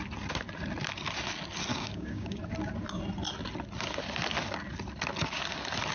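A foil-lined plastic chip packet crinkling and crackling as hands fold and handle it, with the chips inside rustling; irregular sharp crackles throughout.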